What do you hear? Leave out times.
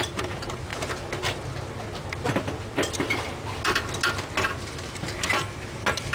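Scattered metallic clicks and clinks of a screwdriver and screws against the steel drive cage of a PC case as a DVD drive is screwed into its bay.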